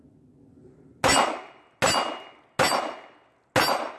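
Five shots from a 9 mm Star B pistol, starting about a second in and spaced roughly three-quarters of a second apart, each followed by the ring of a steel target plate being hit.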